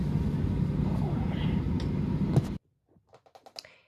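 Steady passenger-plane cabin noise, a loud drone with a low hum, that cuts off suddenly near the end. A few faint clicks follow in a quiet room.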